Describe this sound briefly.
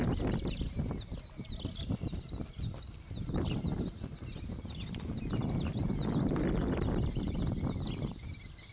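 Small birds chirping steadily in a quick repeating pattern, high-pitched, over a low rumbling noise that swells and fades.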